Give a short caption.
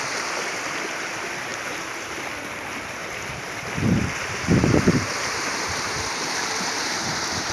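Muddy floodwater rushing steadily through a breached earth embankment, a continuous churning flow.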